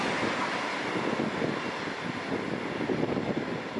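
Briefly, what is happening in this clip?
Diesel-hauled empty grain train passing.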